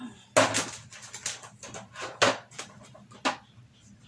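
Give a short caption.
A series of short, sharp clicks and knocks.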